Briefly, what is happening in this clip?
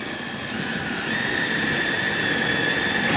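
Cordless drill boring a 5/8-inch Forstner bit into a small turned wooden pipe bowl.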